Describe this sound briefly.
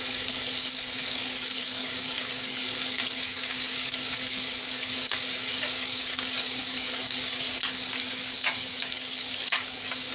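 Pork belly slices frying with vegetables in their own fat in a frying pan, a steady sizzle. Light clicks of utensils come now and then.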